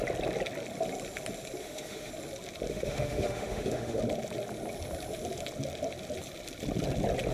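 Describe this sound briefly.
Scuba diver breathing through a regulator, heard underwater through a camera's waterproof housing.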